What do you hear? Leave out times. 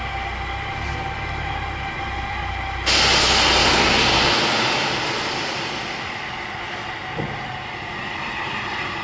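Steam locomotives simmering in the shed yard: a steady hiss over a low rumble.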